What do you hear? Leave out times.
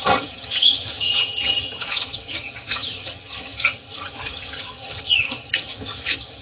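Bare-hand eating of rice and curry from steel plates: fingers mixing wet rice and chewing make a scatter of small wet clicks and smacks.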